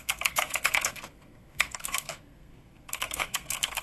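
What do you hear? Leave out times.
Typing on a computer keyboard in quick runs of keystrokes.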